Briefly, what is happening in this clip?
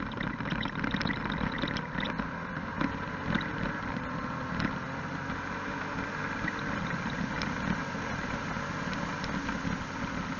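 Can-Am Spyder F3-S three-wheeler under way, its three-cylinder engine running steadily under a constant rush of wind and road noise, with many small knocks from bumps and buffeting.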